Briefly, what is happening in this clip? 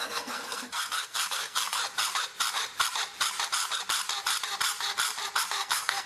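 Jeweler's saw with a very fine blade cutting copper-clad circuit board: rapid back-and-forth strokes.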